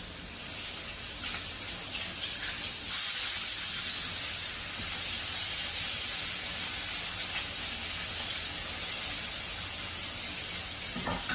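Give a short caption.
Salmon pieces sizzling steadily in hot oil in a frying pan. Occasional clicks of metal tongs against the pan as the pieces are turned.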